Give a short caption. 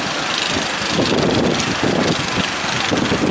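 Engine of a small outrigger fishing boat running as it crosses breaking surf, mixed with the rush of waves and wind on the microphone that swells loud several times.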